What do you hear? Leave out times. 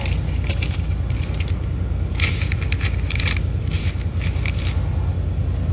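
A small aluminium handlebar switch handled on a plastic bag.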